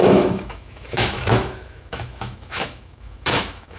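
Flat plastic Lego road baseplates being handled and set down on a tabletop: a series of irregular clacks and slaps, the loudest just after the start.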